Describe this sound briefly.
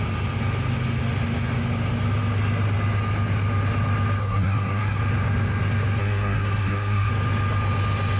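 CSX diesel freight locomotives pulling a train across a railway bridge: a steady low engine drone with several steady higher whines, growing gradually louder as the train approaches.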